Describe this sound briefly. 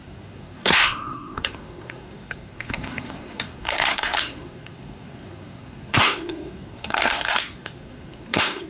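Hand-worked mechanism of a WE SMG-8 gas blowback airsoft SMG: a series of sharp metallic clacks, several with a short ring, scattered among clusters of lighter clicks from the fire selector and trigger.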